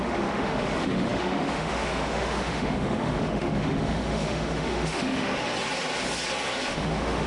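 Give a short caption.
Loud, steady machine noise with a continuous low hum, typical of a commercial dish machine running in a kitchen dish room.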